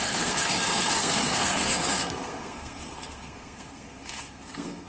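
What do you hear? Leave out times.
Hand-cranked ice shaving machine shaving a block of ice.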